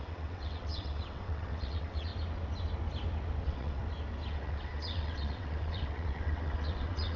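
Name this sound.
bird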